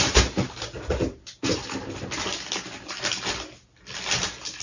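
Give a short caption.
Potato chips being crunched and chewed close to the microphone: irregular crackly crunches with two brief pauses.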